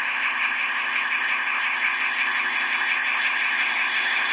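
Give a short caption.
1/14-scale Tamiya Mercedes-Benz Actros RC truck driving, a steady engine-like drone with motor whine.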